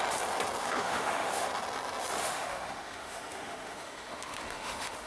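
Hand-held propane torch burning with a steady hissing rush, dropping in level about halfway through, as it preheats the axle housing where the tube meets the differential before welding.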